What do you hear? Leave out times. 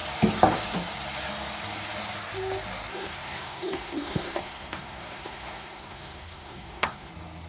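Precooked tindora (ivy gourd) and its liquid poured into a hot pan of fried onion masala.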